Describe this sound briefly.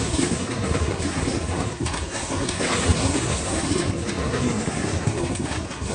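Automatic power-cord assembly machine running.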